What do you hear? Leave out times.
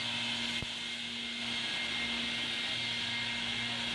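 A motor-driven machine running steadily: a loud whirring hiss over a low, even hum.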